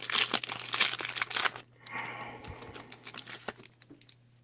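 Foil wrapper of a Pokémon booster pack crinkling and tearing as the pack is ripped open: a dense crackle for about two seconds, then quieter rustling.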